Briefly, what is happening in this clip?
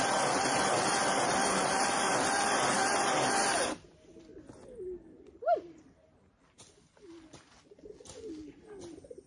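Chainsaw running at full speed as it cuts into a tree trunk.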